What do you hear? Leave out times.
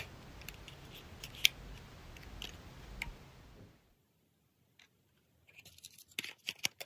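Plastic clicks and scrapes from a tado° smart thermostat's housing being pried off its back plate and handled.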